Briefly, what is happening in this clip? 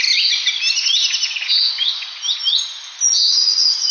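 Birds singing.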